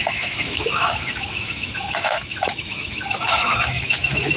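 Steady high chirping of night insects, with a few sharp clicks and soft rustles as hands rub and press against a tree trunk covered in dry leaves.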